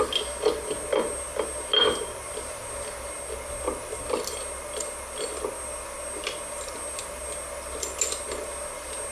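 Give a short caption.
Metal parts clinking and knocking as a mold half and its shoulder bolts are handled and fitted onto the mold plate of a desktop injection molding machine.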